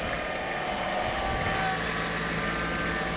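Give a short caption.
Dirt bike engine revving up and down as it is ridden, pitch rising and falling with each burst of throttle.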